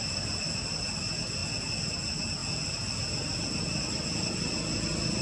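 Steady, high-pitched drone of cicadas, held on a few fixed tones, over a low continuous rumble that grows a little louder near the end.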